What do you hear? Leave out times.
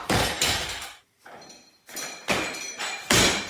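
Heavily loaded Olympic barbell with rubber bumper plates dropped onto a lifting platform: heavy thuds as the plates hit and bounce, with the bar and plates rattling and ringing metallically.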